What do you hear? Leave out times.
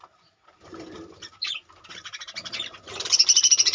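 Budgerigars chattering and screeching in repeated loud bursts.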